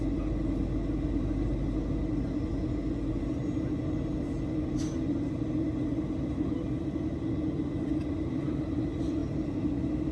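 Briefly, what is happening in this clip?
Steady drone of jet engines and airflow inside the cabin of a Boeing 737-800 airliner, holding level without rising or falling, as in flight.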